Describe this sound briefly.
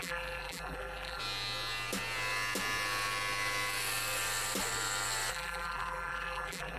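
Electric hair clippers with a guard comb buzzing steadily as they run through long, thick curly hair.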